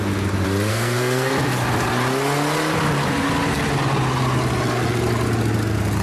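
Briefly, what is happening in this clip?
GAZ-69 off-roader's engine working under load, its pitch rising and falling a few times as the throttle is worked.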